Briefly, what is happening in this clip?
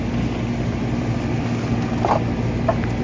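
Steady low machine hum.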